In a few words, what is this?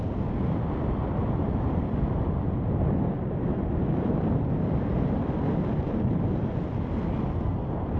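wind noise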